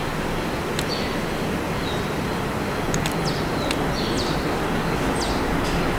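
Birds chirping: many short, high calls scattered over steady background noise.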